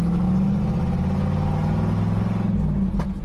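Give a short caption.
Ford 460 big-block V8 of a 1985 F-250, straight-piped with true dual exhaust, no cats or mufflers, and 5-inch stacks, running loud under way, heard from inside the cab. The engine note rises a little.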